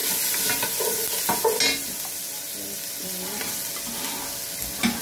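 Garlic, onion and ginger sizzling steadily in hot oil in a stainless steel pot. A wooden spoon scrapes and knocks against the pot as it stirs in the first two seconds, and there is one sharp knock near the end.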